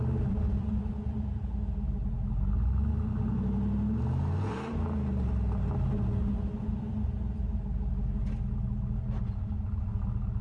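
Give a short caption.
A 1985 Camaro IROC-Z's 305 Tuned Port Injection V8 (LB9) with a Lunati Voodoo flat-tappet cam, heard from behind the car through a stock-type muffler.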